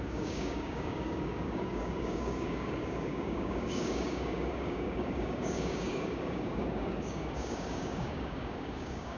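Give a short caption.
Stainless-steel New York City subway train moving past the platform close by: a steady loud rumble of wheels on rails.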